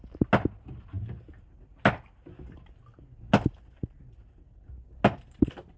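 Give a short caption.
A long-handled hand tool striking rock as stone is chipped away.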